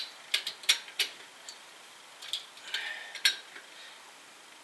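Socket wrench clicking and clinking against the wheel nuts of a wheel spacer on a hub. There are several sharp, irregular metal clicks in the first second, a few more scattered through the middle, and a small cluster about three seconds in.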